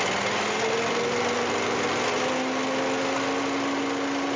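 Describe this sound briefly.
Gravely Pro-Turn zero-turn mower engine idling.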